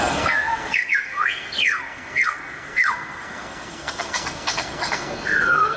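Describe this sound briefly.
Bird-like squawks and whistles.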